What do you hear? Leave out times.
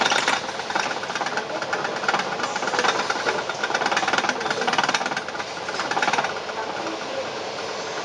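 Cabin noise on the upper deck of a moving Volvo Olympian double-decker bus: a steady engine and road drone.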